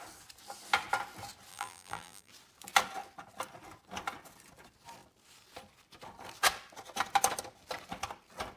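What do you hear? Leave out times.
Irregular clicks and scrapes of hand work on the toy's sheet metal.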